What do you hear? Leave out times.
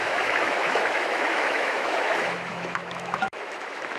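Shallow, rocky stream water flowing steadily over rocks in a continuous rush.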